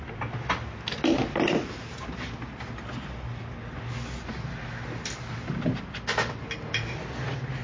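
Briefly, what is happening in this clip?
Hand tools and parts being handled in a car's engine bay during an oil-filter removal: scattered metallic clinks, knocks and rattles.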